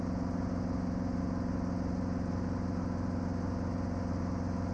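Safari 400 helicopter's Titan 390 piston engine and rotor running steadily in flight, heard from inside the cockpit as a constant, even drone.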